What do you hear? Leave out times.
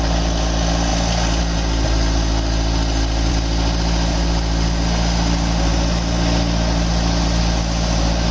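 Robinson R22 helicopter's four-cylinder piston engine running steadily during startup.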